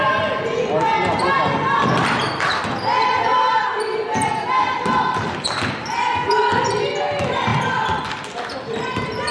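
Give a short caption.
A basketball bouncing on a hardwood gym floor during live play, with players and people courtside calling out. Everything echoes in a large sports hall.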